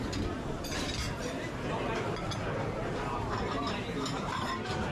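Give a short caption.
Busy restaurant kitchen and dining-room hubbub: background chatter of voices with ceramic plates and dishes clinking now and then on a marble pass.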